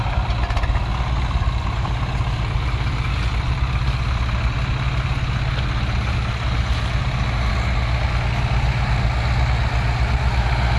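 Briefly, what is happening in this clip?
Tractor diesel engines running steadily under load, with a constant low engine note.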